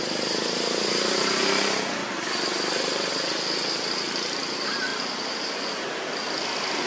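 Outdoor ambience: a distant motor vehicle hum that swells and then fades about one and a half seconds in, under a steady high-pitched buzz that drops out briefly twice.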